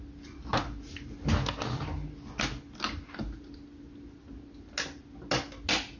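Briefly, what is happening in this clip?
Irregular clicks, taps and knocks of things being handled close to the microphone.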